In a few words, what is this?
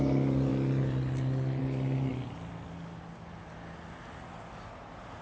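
vehicle engine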